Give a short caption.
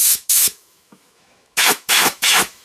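Compressed air hissing from a blow gun as it is blown through a dirty pleated car air filter to drive out trapped sand: several short blasts.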